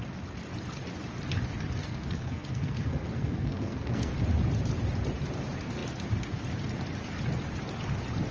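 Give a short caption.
Steady rain falling on the ground and yard surfaces.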